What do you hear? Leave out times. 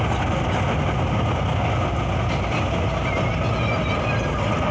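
Steady running noise heard from inside a moving LRT Line 1 light-rail car: wheels on rails with a faint whine over it.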